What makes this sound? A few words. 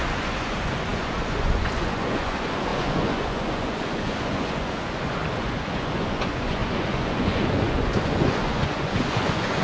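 surf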